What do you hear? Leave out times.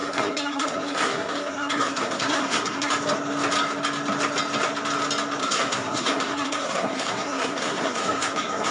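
Dry areca nut peeling machine running: a steady motor hum under a dense, continuous rattle of clicks as the nuts are cracked and dehusked.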